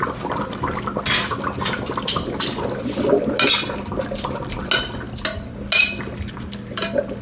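Stainless steel pot and a metal utensil clinking and scraping against a metal colander in a steel sink, about a dozen sharp clinks with a short ring, as the last of the boiled greens are emptied out of the pot.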